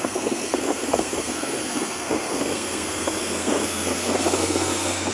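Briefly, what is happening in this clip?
Inside a moving bus: steady engine hum and road noise.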